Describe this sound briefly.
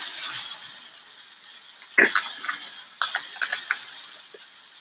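A faint soft rustle.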